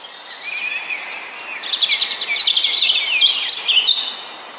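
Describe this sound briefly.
Birds singing against a steady outdoor background hiss.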